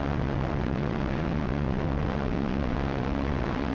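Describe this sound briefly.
Honda CRF450R motocross bike's four-stroke single-cylinder engine under way, its pitch rising and falling as the throttle is worked, heard from a helmet camera through loud wind rush.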